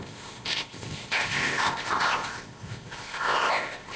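Scissors cutting through fabric in a series of short snips, the blades rasping as they close.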